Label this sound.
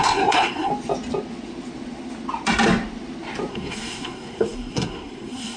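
plates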